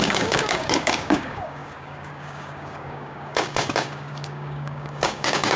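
Paintball markers firing in quick bursts of sharp pops: a rapid string of shots at the start, a few more in the middle, and another rapid burst near the end.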